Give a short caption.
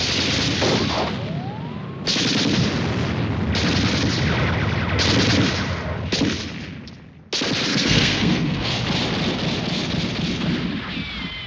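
A loud, dense soundtrack of gunfire and explosions that cuts and changes abruptly several times.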